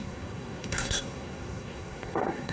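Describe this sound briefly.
Metal spoon clinking against a small ceramic bowl while a sauce mixture is stirred: a quick run of about seven light, ringing clinks.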